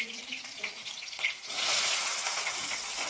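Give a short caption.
Sliced onions and green chillies frying in hot oil in a karahi.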